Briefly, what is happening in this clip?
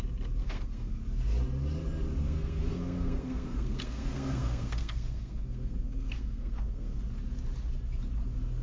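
1997 Jeep Wrangler's engine heard from inside the cab, driving off-road, its revs rising and falling several times as the throttle is worked.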